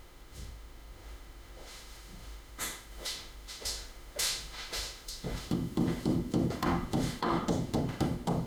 Poznan, Mateckiego street, kitchen - wall drilling & sandwich making duet
recording in the kitchen. neighbors doing renovations, drilling holes, hammering and chiseling on the other side of a wall. groceries unpacking and making a sandwich sounds on our side.